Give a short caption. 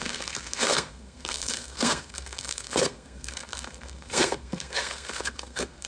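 Fluffy blue butter-texture slime being squeezed, kneaded and folded by hand, with squishing and a constant, irregular crackle of sharp pops as air pockets in the inflated slime burst.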